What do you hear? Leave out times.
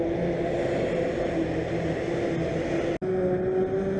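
Claas Jaguar 880 self-propelled forage harvester running at working revs while chopping grass, a steady engine drone with a humming whine from the chopper, mixed with the tractor running alongside.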